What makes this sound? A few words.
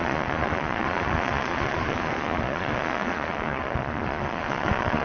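sea waves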